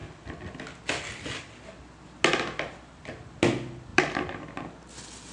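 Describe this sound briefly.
Plastic food packets being handled and shifted, rustling and crinkling in uneven bursts, with a few single sharp knocks later on as things are set down.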